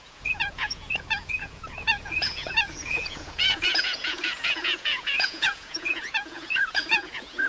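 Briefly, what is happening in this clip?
A mixed flock of waterfowl, common coots with teal and pintail ducks, calling: many short calls overlapping, without a pause.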